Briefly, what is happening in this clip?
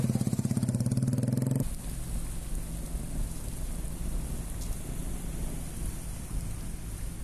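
Motorcycle engine running close by with a rapid, even pulse.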